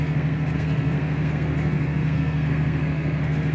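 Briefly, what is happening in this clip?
Steady machinery drone heard from inside a tractor cab: the tractor's diesel engine running under load, with a John Deere 9660 STS combine harvesting and unloading alongside. A strong low hum holds at an even pitch and level.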